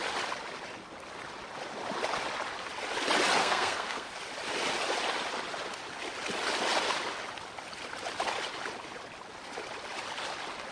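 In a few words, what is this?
sea waves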